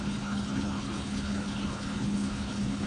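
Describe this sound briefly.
Street traffic heard muffled through a window, cars passing over a constant low hum.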